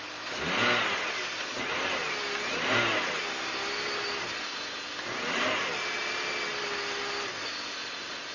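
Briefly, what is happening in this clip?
2001 BMW 520i's 2.2-litre straight-six petrol engine idling steadily.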